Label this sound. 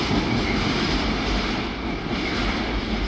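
freight train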